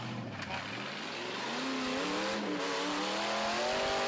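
Off-road 4x4's engine revving hard, its pitch climbing from about a second in and then held high and loud, as the tyres fail to grip on a steep muddy climb and the vehicle rolls over.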